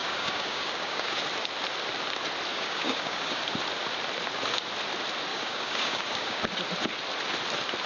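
Steady rain falling on foliage, with a few soft knocks about three and six and a half seconds in.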